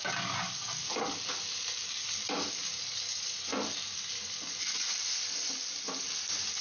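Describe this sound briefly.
Oil sizzling and crackling steadily as spice-stuffed, flour-coated mackerel shallow-fry in a frying pan, with a few sharper clicks as the fish are laid in and moved.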